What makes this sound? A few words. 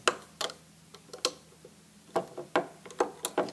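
loom hook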